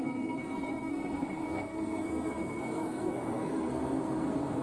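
NS intercity train's blue-and-yellow coaches rolling past an underground station platform as the train pulls away, a steady rumble with several held tones above it.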